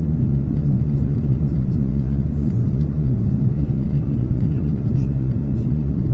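Steady low rumble of an Airbus A330-300's engines and rushing air, heard inside the cabin during the climb after takeoff.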